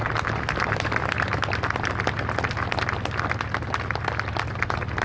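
Scattered applause: several people clapping unevenly, over a low steady hum.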